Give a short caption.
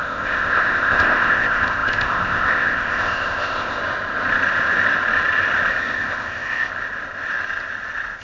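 Skis sliding and carving over groomed snow.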